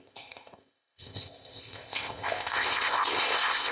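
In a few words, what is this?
car tyre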